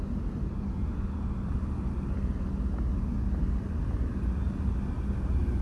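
Steady low rumble of vehicle engines and traffic, with a constant engine hum underneath.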